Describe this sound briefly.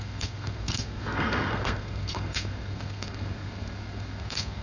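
Lock pick and tension wrench working the pin stack inside a Smith & Lowe laminated padlock: small, sharp metallic clicks and ticks at irregular intervals, a few of them louder.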